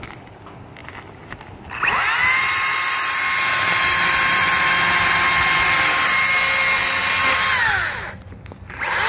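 Makita 36-volt cordless chainsaw's electric motor spinning up about one and a half seconds in and running at a steady high whine for about six seconds while it is worked through low brush, then winding down. A second, shorter run of the motor starts near the end.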